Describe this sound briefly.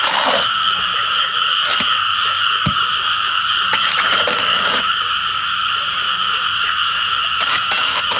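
A steady chorus of calling animals.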